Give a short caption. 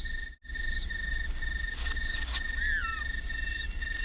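Natural undergrowth ambience: an insect, likely a cricket, trilling steadily on one high pitch.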